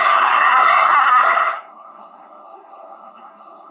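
A loud, breathy hiss from a person's voice, held for under two seconds and then cut off, followed by faint room noise.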